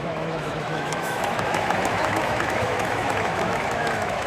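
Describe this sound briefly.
Hockey arena crowd during play: a steady din of many voices, with applause and some cheering, and occasional sharp clicks.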